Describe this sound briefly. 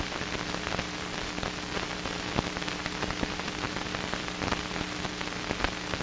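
Old film soundtrack noise with no program audio: a steady hiss and a low steady hum, sprinkled with frequent crackles and pops.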